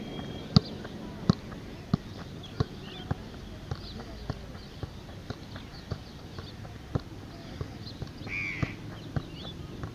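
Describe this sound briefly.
A football being kicked and juggled.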